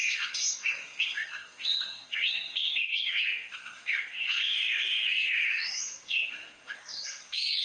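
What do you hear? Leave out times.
Red-whiskered bulbul singing in long runs of quick, varied warbled and chirped notes, broken by a few short pauses.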